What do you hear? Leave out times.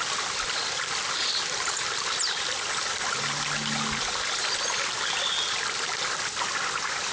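Steady rush of flowing stream water.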